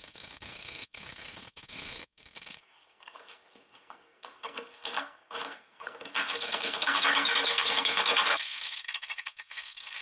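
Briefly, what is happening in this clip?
Rubbing and hand-sanding on the painted, rusty steel door bottoms of a Land Rover Series III with an abrasive pad and sandpaper, heard as a series of short clips cut together.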